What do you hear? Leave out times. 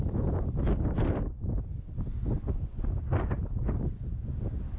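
Strong wind buffeting the camera microphone, a loud, low noise that rises and falls unevenly with the gusts.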